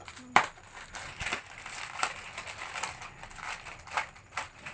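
Lay's potato chips being crunched in the mouth while eating, mixed with the crinkle of the foil chip packets, in a string of short crackles; the sharpest and loudest comes about half a second in.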